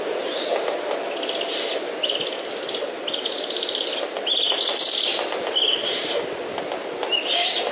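Barn owls at the nest giving a series of raspy, rapidly pulsed chittering calls during a prey delivery. The calls come in quick succession, loudest around the middle, and a last one comes near the end, over a steady background hiss.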